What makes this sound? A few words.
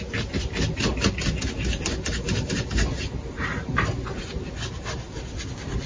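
paintbrush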